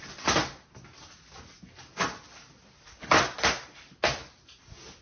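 A series of irregular knocks and thumps, about five in all, with the loudest two coming close together about three seconds in.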